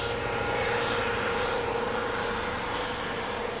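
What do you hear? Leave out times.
Gendarmerie helicopter flying overhead.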